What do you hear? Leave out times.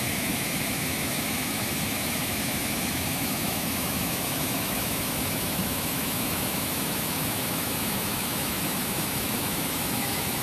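Waterfall and rushing river water making a steady, unbroken noise.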